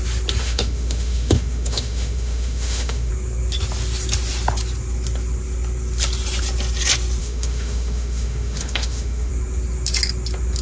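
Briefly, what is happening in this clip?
Plastic Lego pieces being handled and pressed together.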